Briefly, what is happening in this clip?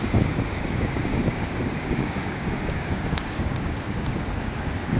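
Wind buffeting the microphone in irregular gusts over the steady wash of breaking surf.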